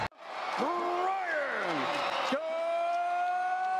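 A ring announcer's voice stretches words into long, drawn-out calls over a cheering arena crowd. The last call is one held note, rising slightly in pitch for about two seconds, as the fight's result is announced.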